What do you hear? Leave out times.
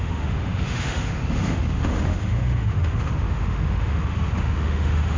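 Auto-rickshaw in motion: its engine running with a steady low drone under road noise and wind on the microphone.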